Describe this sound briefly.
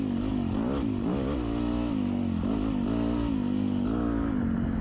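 Dirt bike engine being ridden on a narrow trail.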